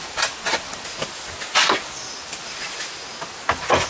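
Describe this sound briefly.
Hollow bamboo poles and split bamboo halves knocking and clattering together as they are handled and laid down, in scattered clusters of sharp clacks with quiet gaps between.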